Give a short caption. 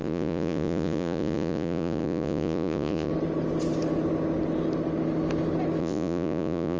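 Canal tour boat's engine running steadily as the boat moves slowly along the canal, a low, even hum.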